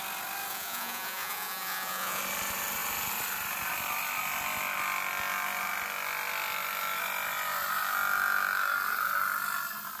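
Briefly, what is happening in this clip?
An electric gem-cutting machine running as it cuts gemstone stock into small pieces.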